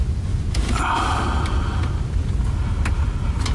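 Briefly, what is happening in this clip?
A man breathing heavily.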